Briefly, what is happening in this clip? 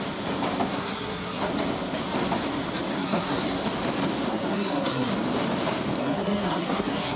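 Electric train running on rails, with the clickety-clack of wheels over the rail joints.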